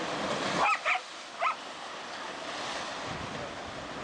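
Dog giving three short, high barks about a second in, two close together and one just after, over the steady rush of sea waves breaking.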